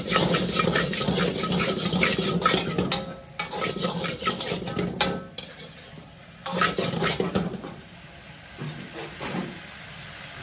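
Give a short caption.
Kitchen work sounds.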